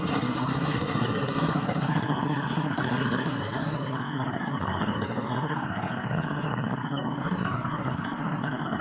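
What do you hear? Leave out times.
Husqvarna Z254F zero-turn mower's engine running steadily at low throttle while the mower drives itself across the grass.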